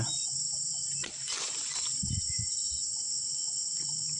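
Hand pruning shears snipping through a small avocado twig: two sharp clicks a little over a second in. A steady, high-pitched insect drone runs underneath.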